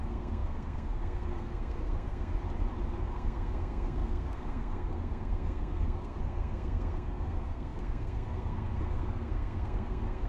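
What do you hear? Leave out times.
Scania K320UA bus running at a steady speed: a constant low engine drone and rolling rumble.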